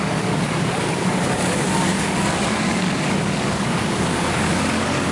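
Several quarter midget race cars with small single-cylinder Honda GX160 engines running laps together on a dirt oval, a steady, even engine buzz with no breaks.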